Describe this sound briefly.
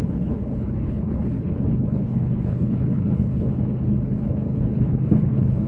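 Inside a moving car: steady engine and road noise while driving, a low even hum with no changes in pace.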